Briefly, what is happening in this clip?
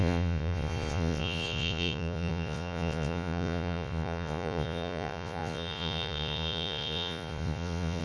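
Steady road-traffic noise.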